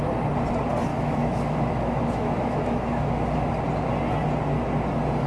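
Steady hum inside a stationary Shinkansen car, its onboard equipment and ventilation running, with a few low steady tones under a broad even noise.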